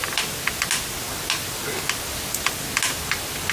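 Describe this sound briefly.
Plastic buttons of an Android TV box remote control clicking as the thumb presses them, a dozen or so short sharp clicks at uneven intervals. The remote is sending its infrared code for a programmable button on a mini keyboard to learn.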